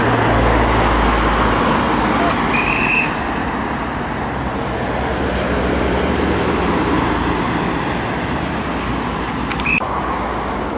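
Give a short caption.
Steady road traffic noise from vehicles driving past on a main road, with low engine sound underneath.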